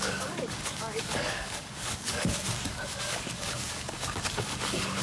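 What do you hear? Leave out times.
Scattered soft thuds of boxing gloves striking during a sparring exchange.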